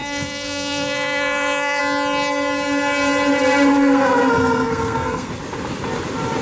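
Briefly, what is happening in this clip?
EMD WDP4D diesel-electric locomotive sounding its horn in one long blast as it approaches at speed.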